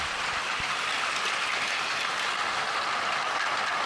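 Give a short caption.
Battery-powered motorized toy train running on plastic track: a steady small-motor whir with many small clicks from the wheels over the track.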